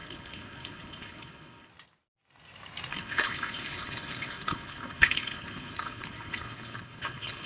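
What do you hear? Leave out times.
Beaten eggs frying in oil in a small steel pot over a wood fire, a steady sizzle with many sharp clicks and ticks.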